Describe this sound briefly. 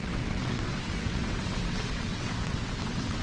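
Heavy rain on a wet city street with traffic: a constant hiss of rain over a deep rumble of vehicles that slowly eases through the stretch.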